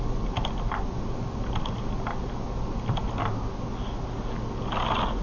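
Computer keyboard being typed on, a few scattered key clicks at a time as an address is entered, with a short burst of noise near the end.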